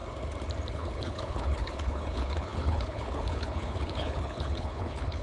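Train of small 16mm-scale model goods wagons rolling past on garden railway track, with light irregular clicks of the wheels over the rail joints over a steady low rumble and hiss.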